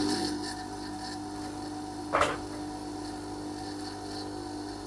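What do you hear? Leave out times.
Freshly rewound 1 HP single-phase water pump motor switched on.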